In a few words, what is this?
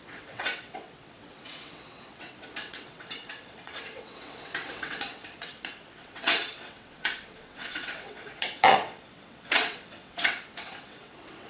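screwdriver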